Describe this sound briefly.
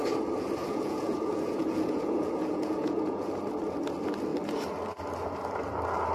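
Motorcycle engine running steadily at highway cruising speed, mixed with wind and road noise heard from the rider's seat behind the windshield.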